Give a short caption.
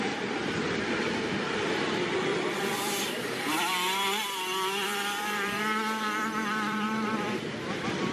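Classic 50cc two-stroke motocross bikes racing, their engines revving up and down with a wavering, rising-and-falling pitch, often more than one engine at a time.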